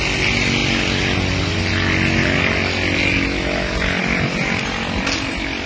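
An engine running at a steady speed, a low, even hum.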